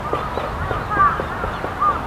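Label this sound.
crow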